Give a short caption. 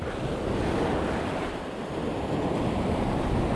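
Waves breaking and washing in the surf, swelling louder and softer, with wind buffeting the microphone.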